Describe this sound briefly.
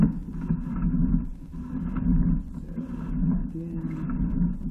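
Sewer inspection camera being pushed along a cast iron drain pipe: the pushrod and camera head rumble and scrape in uneven fits as they are fed in, with a few sharp knocks along the way.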